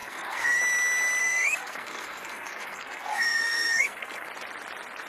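Studio audience applauding, with two loud whistles cutting through it. Each whistle is held on one note and then slides upward at its end.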